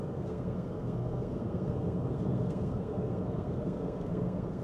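Steady road and engine noise heard inside the cabin of a moving car: a low, even rumble of tyres on asphalt.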